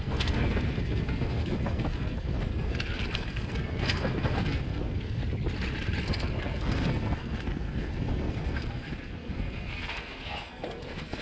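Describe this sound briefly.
Mountain bike rolling fast down a dirt singletrack, heard from an action camera on the bike: wind rushing over the microphone, tyres on dirt and rocks, and frequent knocks and rattles from the bike over bumps.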